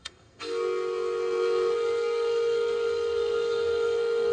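Imitation train whistle: one long, steady whistle of two close pitches, starting about half a second in and holding for about four seconds.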